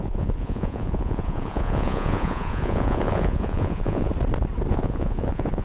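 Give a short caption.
Wind buffeting a phone's microphone on a bicycle riding downhill at speed.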